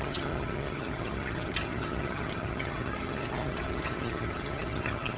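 Steady background hum with faint, scattered clicks and smacks of eating: biting into corn on the cob and peeling boiled shrimp.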